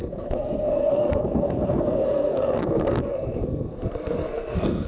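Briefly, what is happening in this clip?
Water rushing down a tube water slide.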